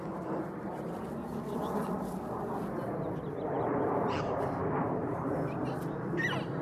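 Jet airliner flying high overhead: a steady, distant rumble.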